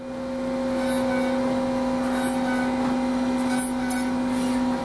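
A steady low hum fading in at the start, with a few faint, brief high ticks; its lowest tone stops near the end.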